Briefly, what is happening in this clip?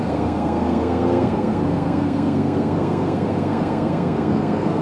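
Car engine and tyre noise heard inside the cabin while driving.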